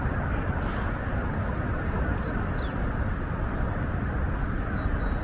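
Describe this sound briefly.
Steady outdoor ambience, a low rumbling hiss, with a few faint, short high bird chirps now and then.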